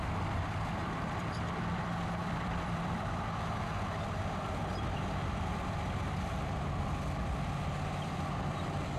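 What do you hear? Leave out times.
Diesel engines of heavy earthmoving machinery, a bulldozer and dump truck, running steadily under work, the engine note shifting a few times.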